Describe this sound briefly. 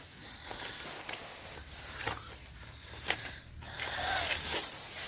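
Rustling and scraping handling noises with scattered short clicks, over a low steady rumble.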